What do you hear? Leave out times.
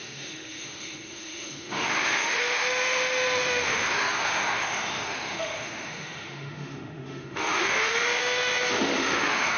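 Corded electric drill boring into galvanized steel furring channel.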